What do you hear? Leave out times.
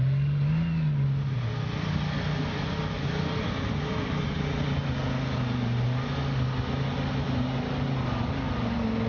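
Off-road 4x4 engines revving hard under load as they climb a steep, muddy slope, the pitch rising and falling unevenly with the throttle.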